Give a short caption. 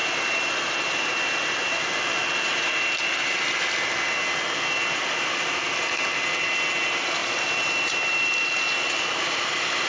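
EA-6B Prowler's twin J52 turbojets idling: a steady high whine over a rushing hiss, with a few short sharp clicks.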